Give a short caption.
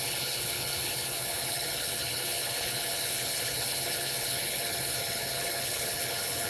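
The main spindle of an EMAG VL-3 inverted CNC lathe running steadily at a spin-up test speed of 4000 RPM. It gives an even machine whine of several held tones over a low hum.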